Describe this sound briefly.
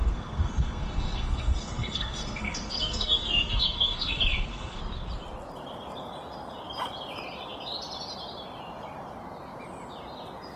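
Songbirds singing and chirping, with several overlapping short phrases.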